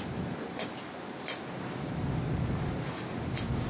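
Metal grooming shears clicking: about six short, sharp clicks spread unevenly, the loudest two close together about a second in. A faint low hum comes in about halfway.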